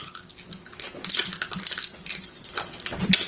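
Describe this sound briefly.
Crab leg shells cracking and snapping in the hands as the meat is pulled out: a string of sharp, irregular crackles and crunches.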